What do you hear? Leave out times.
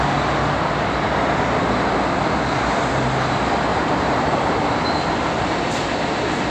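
MTR Tuen Ma Line C-Train running out of the station as it departs, a steady rumble and hiss of the moving train.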